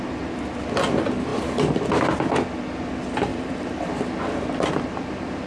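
Handling noise from an ATX power supply and its braided cable bundle being moved about and set down on its cardboard box: a cluster of knocks and clatter about one and a half seconds in, then a couple of lighter knocks, over a steady low hum.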